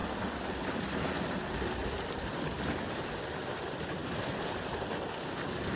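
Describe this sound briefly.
Lake spillway outflow gushing from a corrugated metal culvert pipe and splashing into a creek: a loud, steady rush of water, with the lake at a very high level.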